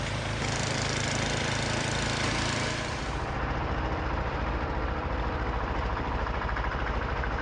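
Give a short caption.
Yard-Man tracked two-stage snowblower running under load, its engine going steadily while the auger churns into snow; the engine note shifts a few times.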